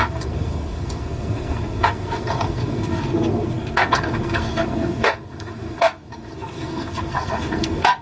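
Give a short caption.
Plastic dryer vent hood being handled and fitted onto a wooden board over a small fan: irregular clicks and knocks of plastic against plastic and wood.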